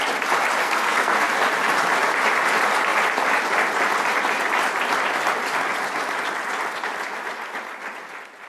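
Audience applauding: a dense, steady clapping that tapers off in the last few seconds before cutting out.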